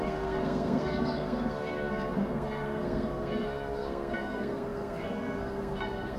Bonaforth, Deutschland - BonaforthSamstagMittag
Bonaforth, village, Saturday, 12am, siren's wailing, church bell, Rode NT4, Fostex FR2
Hann. Münden, Germany